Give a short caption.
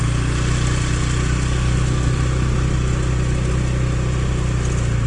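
Motorbike engine running at a steady cruising speed.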